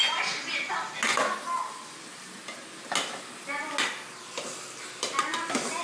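Metal ladle stirring chicken pieces in a stainless-steel pot, clanking sharply against the pot about five times, over a low sizzle of the meat cooking.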